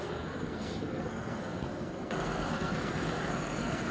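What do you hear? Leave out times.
Roadside traffic noise: vehicles passing and engines running, with voices of bystanders in the background and a short horn toot.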